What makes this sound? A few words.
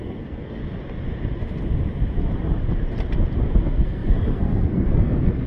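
wind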